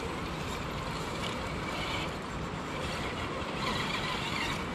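Traxxas TRX-6 RC crawler's stock electric motor and gears whining in short spurts as it crawls over rock, over a steady rushing background noise.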